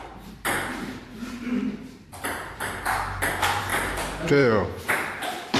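Table tennis rally: a ball clicking sharply off paddles and the table in a quick, uneven run of hits. A voice calls out "Ok" about four and a half seconds in, the loudest sound.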